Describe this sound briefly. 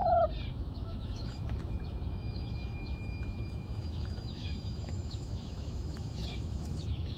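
Hens foraging on gravel, mostly very quiet.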